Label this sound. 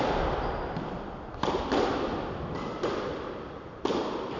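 squash ball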